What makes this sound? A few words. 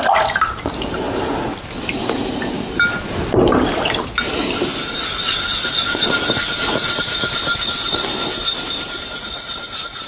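running water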